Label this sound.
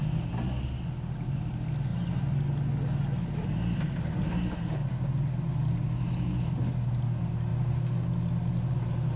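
jeep engine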